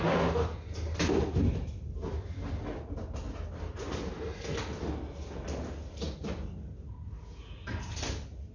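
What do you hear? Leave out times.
Irregular handling noises as party balloons are pressed and fixed onto a framed picture on the wall: rubbing, rustling and light knocks.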